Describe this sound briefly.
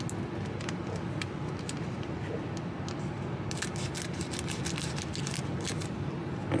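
Scissors snipping open a foil hockey card pack, a 2018-19 Upper Deck Series 2 hobby pack, and its wrapper crinkling. There are a few scattered crinkles.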